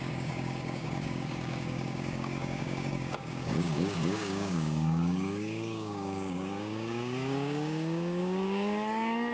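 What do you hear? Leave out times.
1978 Honda CB750's air-cooled inline-four idling.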